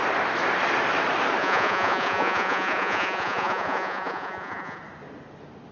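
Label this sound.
applause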